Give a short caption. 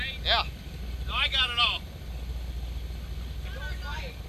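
Twin 825-horsepower race-boat engines idling at low speed, a steady deep rumble with a fast even pulse.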